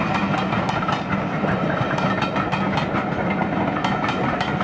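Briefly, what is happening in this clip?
Steam-hauled train on the West Somerset Railway.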